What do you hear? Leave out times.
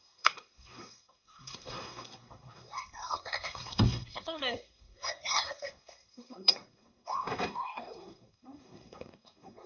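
Intermittent voices of women and children talking and calling.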